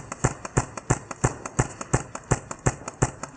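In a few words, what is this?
footsteps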